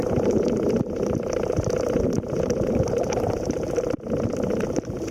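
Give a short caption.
Underwater sound picked up by a camera in its waterproof housing: a steady, muffled rush and gurgle of moving water.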